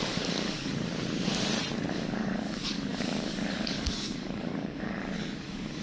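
A domestic cat purring steadily, with one sharp click a little past three and a half seconds in.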